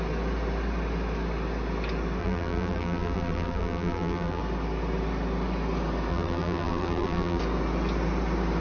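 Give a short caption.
Bobcat E10 micro excavator's small diesel engine running steadily, growing a little louder as the machine moves closer.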